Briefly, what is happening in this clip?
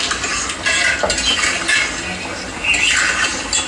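Egg curry in tomato gravy boiling in a metal kadai on a gas stove: the gravy bubbles and pops with many small scattered clicks.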